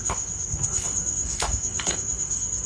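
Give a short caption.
A cricket trilling steadily, one high note pulsing rapidly.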